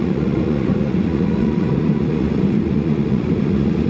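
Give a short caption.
Steady cabin noise inside a Boeing 737-800 taxiing on the ground: a constant low hum from the CFM56 engines at taxi idle.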